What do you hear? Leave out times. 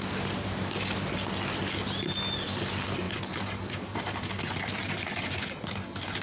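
Metal teaspoon stirring wet lime paint with red ferrite pigment in a thin aluminium foil dish, with irregular light scraping and clicking of the spoon against the dish.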